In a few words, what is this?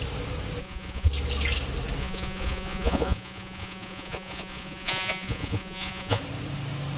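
water tap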